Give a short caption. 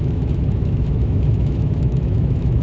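Steady low drone of a vehicle's engine and tyres heard from inside the cab while driving at highway speed on wet pavement.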